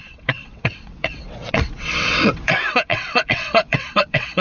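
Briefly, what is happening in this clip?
A person laughing helplessly.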